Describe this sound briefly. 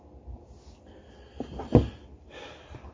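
Hand tools working a brake hose fitting at a car's front brake caliper.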